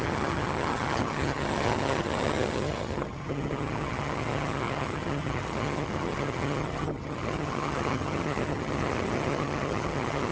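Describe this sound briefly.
Ocean surf breaking and washing up the beach in a continuous rush, with wind buffeting the microphone.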